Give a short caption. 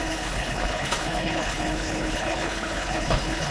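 Timber truck's engine and crane hydraulics running steadily while the truck-mounted loader unloads pine logs; the hydraulic whine shifts up and down in pitch several times as crane functions are worked. A few light knocks come through.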